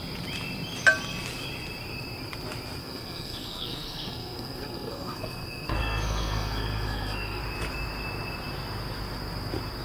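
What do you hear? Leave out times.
Insects droning steadily at a high pitch, with a few sharp metal clinks from the steel ladder tree stand being worked on and taken down.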